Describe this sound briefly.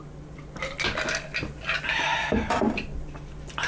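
Drinking iced cola from a glass.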